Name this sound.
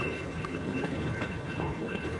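passenger train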